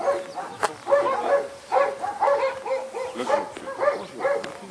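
Dog barking repeatedly, about two barks a second, with one sharp click about a second in.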